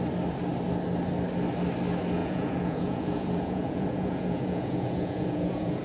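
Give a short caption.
A steady low mechanical hum with a constant drone that holds unchanged throughout, like a motor or engine running.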